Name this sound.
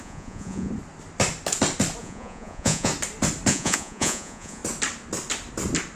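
gunshots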